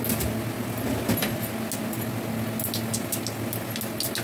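Mustard and fenugreek seeds crackling in hot mustard oil in a kadhai: scattered sharp pops at an irregular pace over a steady low hum.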